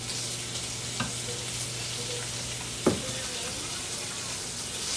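Bacon sizzling and frying in a non-stick pan, a steady hiss, with two sharp knocks of wooden chopsticks against the pan, the louder about three seconds in. A steady low hum runs underneath.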